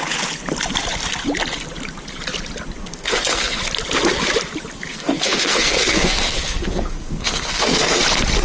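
Hooked northern pike thrashing and splashing at the surface beside a kayak in about four bursts, ending as it is scooped into a landing net.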